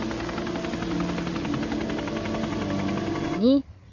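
Military helicopters flying low overhead, rotor blades beating in a fast, steady chop over engine whine. The sound cuts off abruptly shortly before the end.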